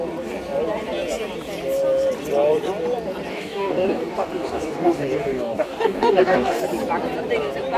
Mechelen, Belgique - Old persons visiting Mechelen
On a quiet Sunday morning, a group of old persons is visiting Mechelen. They are walking in the old cobblestones streets, discussing and laughing about anything. Far away, the OLV-over-de-Dijlekerk bells are ringing.